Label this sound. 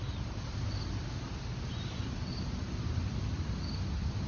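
cricket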